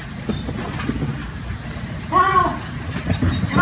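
Running footfalls of a handler and dog on artificial turf during an agility run: a string of soft, irregular thumps. The handler's short shouted commands come twice, about two and a half seconds in and again near the end.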